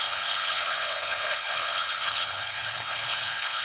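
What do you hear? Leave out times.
Handheld rotary grinder with a long-shank burr porting a cast-aluminium GT40 lower intake runner.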